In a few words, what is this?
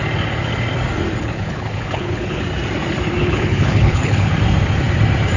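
car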